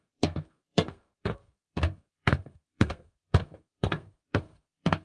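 Footsteps walking on a solid metal surface at an even pace of about two steps a second. Each step is a sharp knock with a short ringing tail.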